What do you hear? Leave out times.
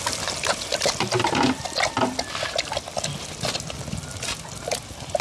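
A spoon clattering and scraping in a pot while stirring wet food, with many quick knocks and a squelching, liquid sound.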